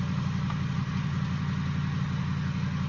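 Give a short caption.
Yamaha MT-10 crossplane inline-four idling.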